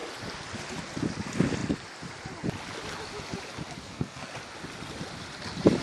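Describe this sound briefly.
Wind buffeting the microphone over the steady wash of small waves on the shore.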